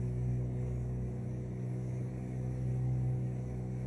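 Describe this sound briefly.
Motorboat engine running steadily under way, a constant low drone.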